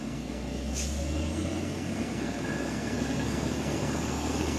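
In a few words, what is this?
truck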